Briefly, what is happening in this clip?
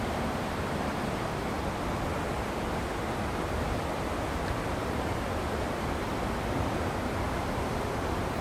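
Steady rush of a waterfall and its river: a loud, even hiss of moving water with no let-up.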